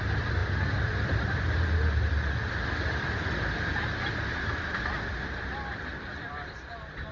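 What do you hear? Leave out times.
A tour boat underway on a lake: a steady low engine rumble with a rushing noise of water and passing air over it.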